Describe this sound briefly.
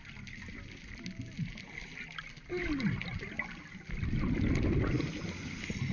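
Scuba diver breathing underwater through a regulator.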